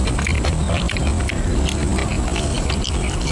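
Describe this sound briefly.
Close-up chewing and biting of a person eating grilled catfish: many small wet mouth clicks and smacks.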